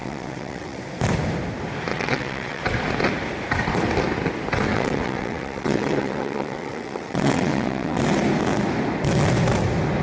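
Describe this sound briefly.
Aerial firework shells bursting in quick succession during a professional fireworks display.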